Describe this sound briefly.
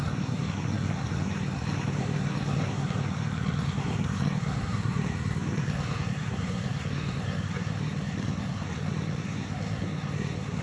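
Cub Cadet riding lawn mower's engine running steadily with a low hum, fading slowly as the mower drives off.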